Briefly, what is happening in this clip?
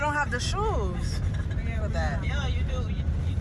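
Steady low rumble of a car on the road, heard from inside the cabin.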